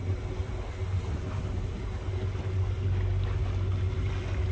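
Small boat's motor running with a steady low hum while under way, over the wash of water along the hull.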